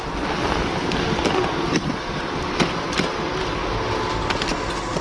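Skis shuffling slowly through soft fresh snow, with a handful of sharp clicks and knocks of ski gear, the loudest about one and a half seconds in, over a steady background hum.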